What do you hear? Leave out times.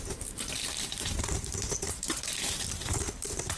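A blade cutting and carving very dry, hard soap: a dense, irregular run of crisp crunching and crackling strokes.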